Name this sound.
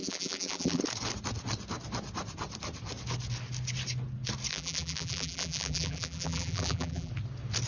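fish scaling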